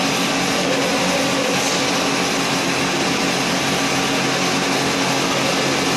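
Steady low machine hum with an even hiss, like a fan or air conditioner running, holding unchanged throughout.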